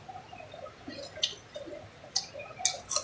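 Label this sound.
chewing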